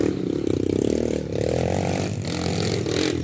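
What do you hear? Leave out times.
Dirt bike engines running on a muddy trail.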